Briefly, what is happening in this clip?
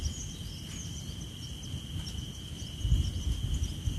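Outdoor ambience: an uneven low rumble of wind on the microphone, under a steady high-pitched insect drone and a few faint bird chirps.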